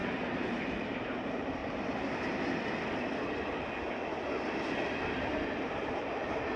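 Passenger coaches of a departing train rolling past, a steady noise of steel wheels on the rails.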